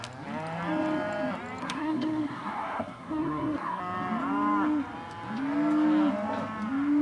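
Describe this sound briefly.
A herd of beef cattle bawling and mooing, many long arched calls overlapping one another almost without pause.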